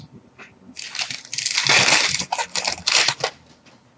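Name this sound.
card pack wrapper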